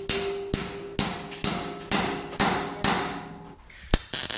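Hammer striking steel on the wrecker's boom, about two blows a second, each blow ringing; the blows stop near the end. A sharp click then follows, and a steady crackling hiss of the welder starting.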